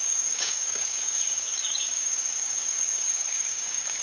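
Steady high-pitched drone of a forest insect chorus, with one sharp snap about half a second in and a few faint chirps in the middle.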